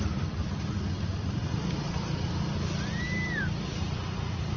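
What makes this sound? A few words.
macaque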